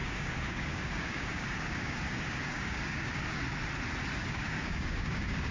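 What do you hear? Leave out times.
Steady hiss of rain falling.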